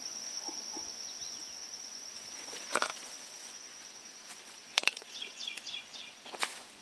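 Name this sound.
tortoise eating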